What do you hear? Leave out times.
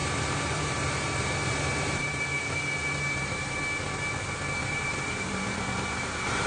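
CNC milling machine's spindle running with a fly cutter facing the top of a metal block: a steady whirring hiss with a few steady whine tones.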